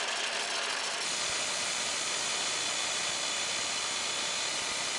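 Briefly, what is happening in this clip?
Makita miter saw fitted with a 10-inch abrasive metal cutoff wheel, grinding steadily and loudly through a steel fence rail, throwing sparks.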